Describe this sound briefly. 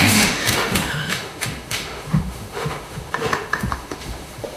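Rottweiler's claws clicking and tapping on a hardwood floor as it trots about.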